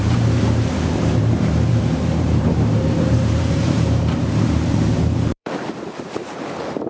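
Motorboat engines running hard with a steady low drone, under wind buffeting the microphone and rushing water from the wake. About five seconds in it cuts off abruptly to quieter wind noise and choppy water with no engine drone.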